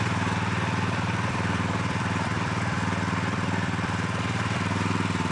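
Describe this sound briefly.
Small engine of a walk-behind garden cultivator (mini tiller) running steadily as its tines churn through soil, growing slightly quieter as it moves away.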